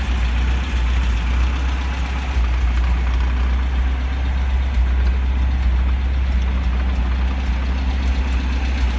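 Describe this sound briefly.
1978 MGB's 1.8-litre B-series four-cylinder engine idling steadily at about 1000 rpm.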